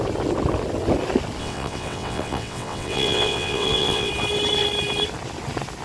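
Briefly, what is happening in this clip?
Road and engine noise of a moving car.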